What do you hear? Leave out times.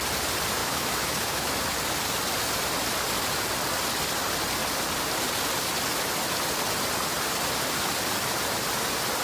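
Water spilling over a low bedrock ledge into a shallow pool, a steady, even rushing splash.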